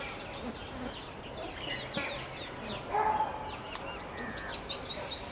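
Male purple sunbird calling with short, sharp, high chirps. From about three and a half seconds in these give way to a fast, even run of quick downslurred notes, about six a second.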